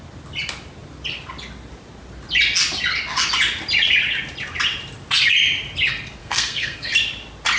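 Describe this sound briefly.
Budgerigars chirping and chattering.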